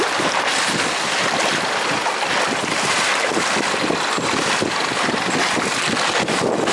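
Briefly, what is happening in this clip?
Wind buffeting the microphone over choppy sea, with water splashing in irregular flurries.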